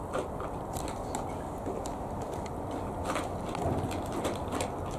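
A dog eating from a plastic bowl: faint, irregular clicks and crunches of chewing and lapping.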